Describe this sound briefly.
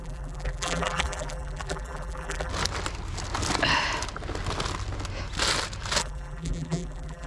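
Plastic bags and packaging rustling and crinkling as goods are handled in a dumpster.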